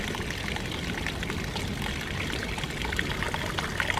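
Spring water trickling and splashing steadily from the outflow fed by an old well, with many small droplet splashes.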